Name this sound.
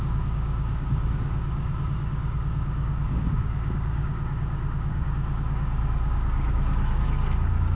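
boat engine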